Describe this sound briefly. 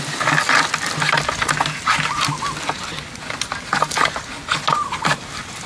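Knocks, clicks and scrapes of a plastic bucket and bamboo pole being handled and tied together, with chickens clucking now and then in the background.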